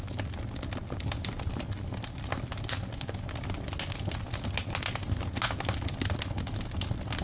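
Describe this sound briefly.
An Apple Pencil's plastic tip tapping and stroking on an iPad Pro's glass screen while drawing: irregular light clicks and scratches, with a few sharper taps, over a steady low hum.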